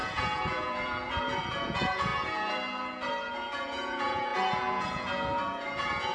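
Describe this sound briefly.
Change ringing on a ring of eight church bells, tenor 11 cwt in F#, heard from outside the tower: a continuous stream of bell strokes rolling through the changes. The bells come from different founders, and they are oddstruck, which makes them hard to strike evenly.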